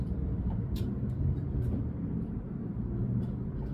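A steady low mechanical hum, with a few light clicks of metal tongs against an aluminium steamer pot as steamed chicken is lifted out.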